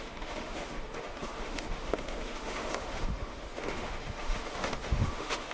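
Hardtail cross-country mountain bike, a Canyon Exceed CF, ridden over rough wet trail: a steady rush of tyre and wind noise with scattered knocks and rattles from the bike over bumps.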